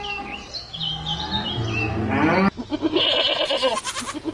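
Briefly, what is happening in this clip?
Cattle lowing softly.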